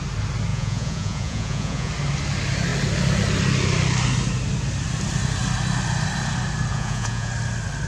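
Steady outdoor background noise with a low rumble, swelling and fading again about two and a half to four and a half seconds in.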